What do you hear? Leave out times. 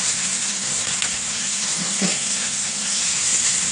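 Vegetables sizzling as they stir-fry in oil in an aluminium kadai, with the clicks and scrapes of a spatula against the pan.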